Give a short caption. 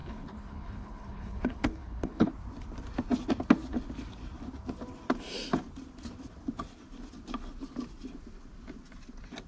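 Irregular clicks, knocks and rattles of a screwdriver and hands working plastic airbox parts and hoses loose in a car's engine bay.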